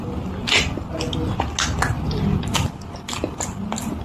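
A person chewing a mouthful of rice and curry eaten by hand, with several sharp, wet mouth smacks and clicks.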